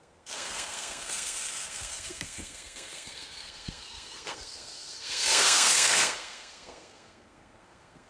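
Firework rocket (Funke Saturn, a 20 g category F2 rocket) launching: a hissing whoosh starts under half a second in and slowly trails off, with a few faint pops. A louder hissing rush comes about five and a half seconds in.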